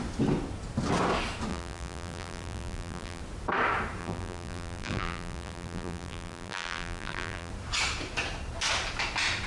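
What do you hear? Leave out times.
Irregular knocks and clunks, about a dozen spread over the time.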